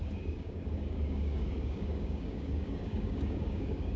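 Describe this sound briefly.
Interior noise of a moving Scania N230UB single-decker bus, heard from the passenger saloon: a deep, steady drone from its diesel engine and drivetrain, rising and easing with the road.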